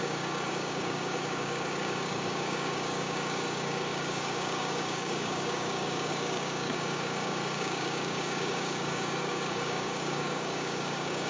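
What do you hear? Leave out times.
Fire truck engines running steadily at idle, an unbroken mechanical drone.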